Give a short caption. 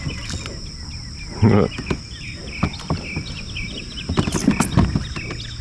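Pond-side ambience heard from a kayak: a steady high insect drone and birds chirping, with a few sharp knocks on the boat.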